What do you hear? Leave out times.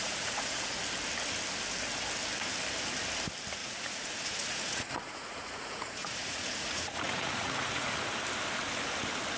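Heavy rain pouring onto paving and leaves, a dense steady hiss with scattered sharp close drop hits.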